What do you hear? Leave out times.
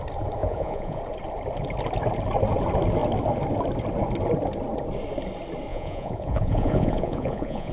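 Scuba regulator breathing heard underwater: short hissing inhalations alternate with longer, rumbling bursts of exhaled bubbles, over a steady muffled water wash.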